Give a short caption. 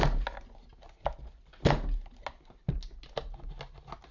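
Irregular knocks and clicks of a stiff carrying handle being worked off its hooks on a Roberts RFM3 radio's case.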